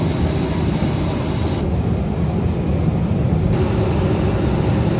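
Steady, loud rumble and rush of a train in motion.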